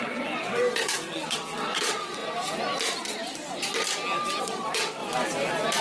Children on Plaza Nafarroa, Deba, Espana, iPhone 5S